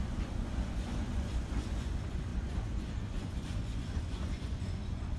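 Container freight train's wagons rolling past: a steady, loud low rumble of wheels on rails, with faint repeated clacks over the rail joints.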